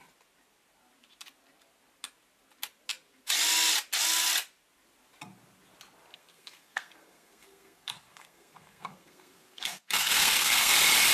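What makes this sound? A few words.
cordless driver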